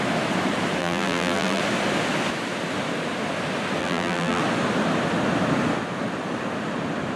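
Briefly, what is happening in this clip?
Steady rushing noise of ocean surf mixed with wind on the microphone, stepping up and down in level abruptly several times.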